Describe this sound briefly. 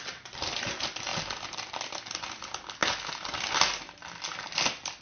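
Foil blind-bag packet crinkling and tearing as it is ripped open by hand.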